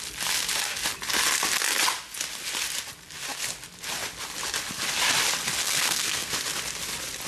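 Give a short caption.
Plastic bubble wrap crinkling as hands pull it open and unwrap it, an irregular crackle with many small clicks that comes and goes in loudness.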